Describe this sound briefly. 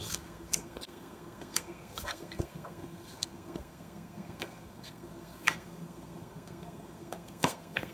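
Stiff cardstock journaling cards handled by hand on a tabletop: scattered soft clicks, taps and slides as cards are set down, shifted and picked up.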